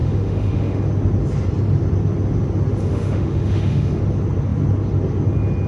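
Steady low rumbling room tone with a hum, with a faint short high beep about half a second in and another near the end.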